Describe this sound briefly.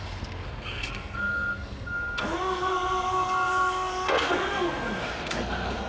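Forklift running and reversing, its warning beeper sounding in short repeated high beeps.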